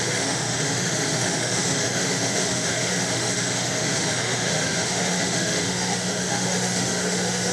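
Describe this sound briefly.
A boat engine running steadily with a deep, even hum, under a constant hiss of wind and water.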